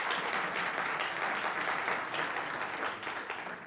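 Audience applauding: dense, steady clapping that thins out near the end.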